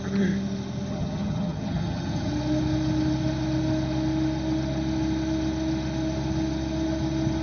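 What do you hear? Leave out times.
Engine running steadily and driving a large two-blade rotor mounted on the roof of a Tofaş Şahin car.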